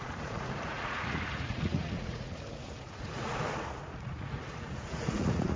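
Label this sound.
ocean waves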